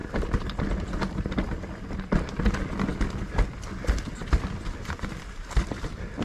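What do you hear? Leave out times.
Mountain bike rolling over a rough, rocky trail: many irregular knocks and rattles from the tyres and bike over a steady rushing noise.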